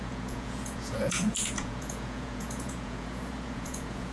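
Computer keyboard keys tapped a few times, in a quick cluster about a second in and singly later, over a steady low electrical hum.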